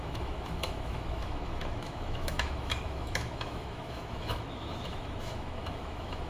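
Small metal clicks and taps of screws being taken by hand out of the sheet-metal casing of a Schindler lift NGL power supply and handled, scattered irregularly over a steady low rumble.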